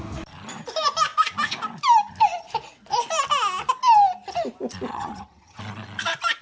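A baby laughing hard, peal after peal, starting about half a second in, with a short pause about five and a half seconds in.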